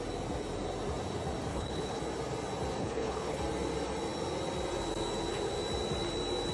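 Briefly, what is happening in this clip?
Business jet engines running on the ramp: a steady, loud roar with a constant high-pitched whine over it.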